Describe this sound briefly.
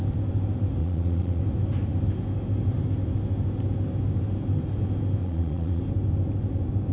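Steady low rumble.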